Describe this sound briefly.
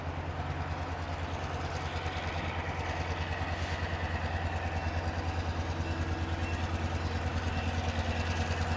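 Diesel locomotive engine of Rainier Rail 5082 approaching, a steady low rumble throughout.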